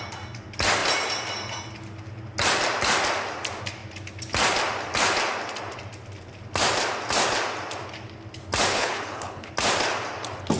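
Mini rifle (.22 rimfire) shots fired one at a time, about eight of them spaced a second or two apart, each with a long echo down the enclosed indoor range.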